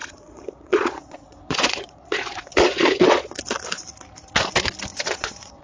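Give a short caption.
Plastic snack wrappers crinkling as they are picked up and moved about, in irregular bursts of rustling.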